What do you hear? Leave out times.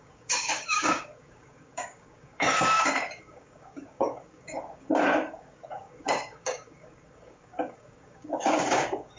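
Kitchen utensils and dishes clattering and clinking: an irregular string of knocks, clinks and short scrapes.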